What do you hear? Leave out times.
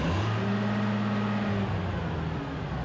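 Oliver 1650 tractor engine running in the shop.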